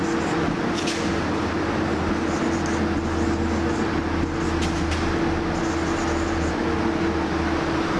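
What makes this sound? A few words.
hum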